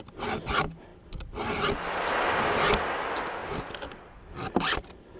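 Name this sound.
file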